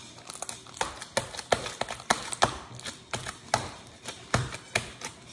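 Homemade slime being kneaded and stretched by hand, giving off irregular sharp clicks and pops, about three or four a second.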